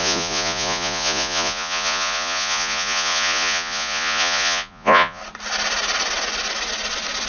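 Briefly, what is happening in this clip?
220-grit sandpaper on a sanding block rubbed back and forth over the steel blade of an 1880s Richardson Bros. rip saw, scouring off loose surface rust.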